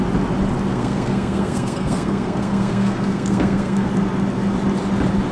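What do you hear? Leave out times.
Knife slicing and trimming fat from raw beef rib on a plastic cutting board: soft wet squishing and cutting noises with a few light knocks.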